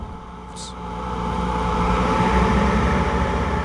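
M1128 Stryker Mobile Gun System, an eight-wheeled armored vehicle, driving past: its diesel engine running with tyre noise, growing louder to a peak about two and a half seconds in as it comes close, then easing slightly.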